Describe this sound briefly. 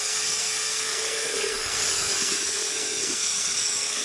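Electric power tool running continuously, its motor whine wavering slightly as the load changes.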